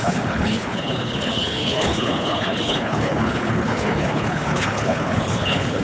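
Street traffic noise with people talking in the background. A high steady tone sounds for about two seconds, about a second in.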